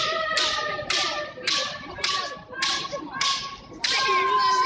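Kendo bamboo swords (shinai) striking in a regular run, about two hits a second, under a long, high-pitched kiai shout that is held throughout and swells about four seconds in.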